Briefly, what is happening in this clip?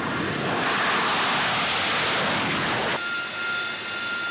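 AV-8B Harrier II jet engine, a Rolls-Royce Pegasus turbofan, running at high power on the runway.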